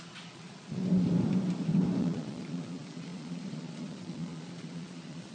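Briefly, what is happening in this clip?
Thunder.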